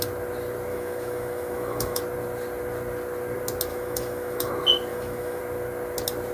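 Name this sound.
computer mouse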